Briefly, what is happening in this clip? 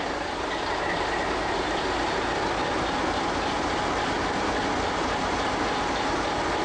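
Valmet Dv15 diesel shunting locomotive running as it moves along the track, with its engine and rolling wheels making a loud steady noise.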